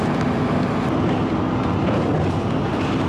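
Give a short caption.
Inside a moving bus: the engine's steady drone and road noise.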